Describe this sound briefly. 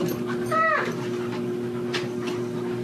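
Two dogs at play.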